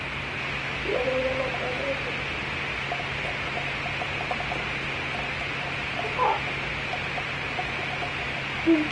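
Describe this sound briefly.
Steady background hiss.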